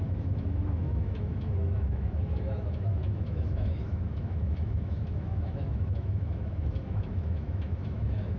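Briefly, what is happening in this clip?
Steady low rumble of a funicular car running on its track, heard from on board, with faint muffled voices in the background.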